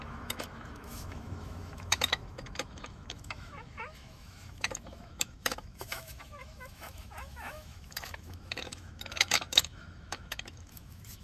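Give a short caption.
Steel pipe wrenches clinking and scraping against a steel gas riser and its fitting as they are set and tightened, many sharp metallic clicks scattered throughout.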